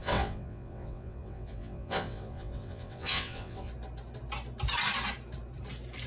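Scattered clinks and knocks of dishes and kitchen utensils being handled, with the loudest cluster about five seconds in, over a faint steady low hum.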